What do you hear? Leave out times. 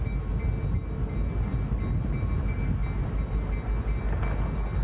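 Cab noise of an EMD GP9R diesel locomotive.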